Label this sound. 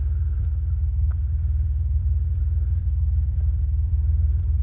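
vehicle engine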